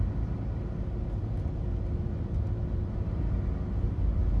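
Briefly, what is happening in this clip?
Cabin noise of a Mercedes-Benz Tourismo diesel coach on the move.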